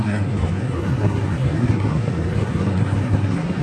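Steady low rumbling noise with no distinct events.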